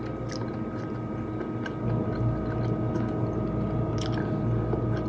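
A person chewing food with the mouth closed, with a few faint scattered clicks, over a steady low electrical hum.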